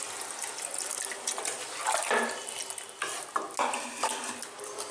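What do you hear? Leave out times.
Masala-coated chicken sizzling in oil in a kadai while a wooden spatula stirs it; the meat is fried through and releasing its oil.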